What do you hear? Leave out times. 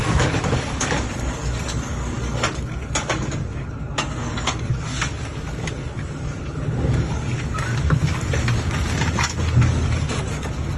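Freshly boiled crawfish clattering as they are shaken and tipped out of a mesh boil basket into a cooler.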